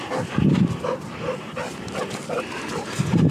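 A dog making a string of short, soft sounds close by, with a dull thump about half a second in and another near the end.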